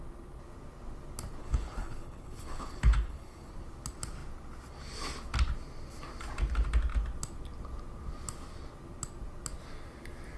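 Scattered clicks of a computer mouse and keyboard as pixels are edited, with a few dull low thumps between them.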